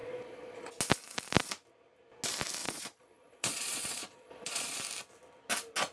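Electric angle grinder mounted in a bench stand, running with a steady hum, while a metal piece is pressed against it in about five short grinding bursts, each under a second, with sharp metallic clicks in the first.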